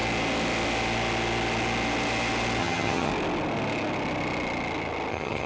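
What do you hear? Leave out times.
RC model airplane's motor and propeller buzzing loudly and steadily, close to the onboard camera.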